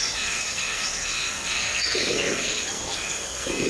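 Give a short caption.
Outdoor evening ambience.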